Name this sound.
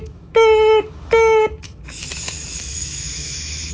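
beeps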